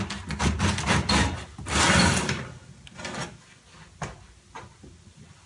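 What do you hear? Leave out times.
Carpet knife cutting and scraping through the carpet backing along the wall, with the carpet rustling and dragging as it is handled, in irregular scratchy strokes.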